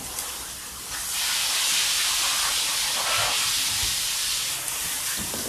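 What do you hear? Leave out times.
A steady, fairly loud hiss.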